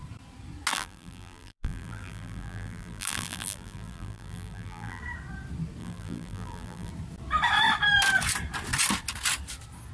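A rooster crowing about seven and a half seconds in, a pitched call lasting a second or two. Earlier come two sharp clicks about two seconds apart.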